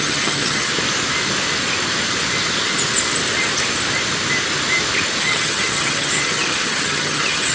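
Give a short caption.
Tropical forest ambience.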